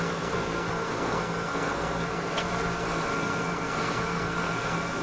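Steady hum of dry-cleaning pressing machinery, a motor drone with a thin, constant high whine over it.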